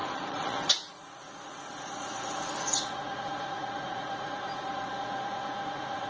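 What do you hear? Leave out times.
Milling machine spindle running with a steady machine hum.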